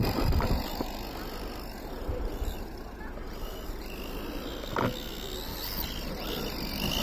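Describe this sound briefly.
Brushless electric motor of a JLB Cheetah 1/10-scale RC truggy whining.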